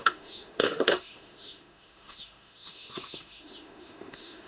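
A few sharp clicks and knocks in the first second or so, from a screwdriver taking the last screw out of a soup maker's plastic base plate and the plate being handled, then quieter handling. Small birds chirp faintly throughout.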